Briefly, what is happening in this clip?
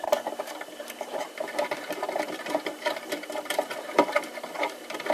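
Ukulele tuner being turned by hand to wind a new string onto its post: quick, irregular small clicks and ticks from the tuner and the string as it tightens.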